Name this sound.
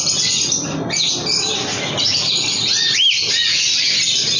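cockatiel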